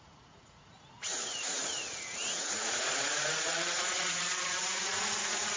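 Quadcopter's motors and propellers spinning up for takeoff: a sudden start about a second in, the pitch rising for a couple of seconds, then a loud, steady whine as the drone lifts off.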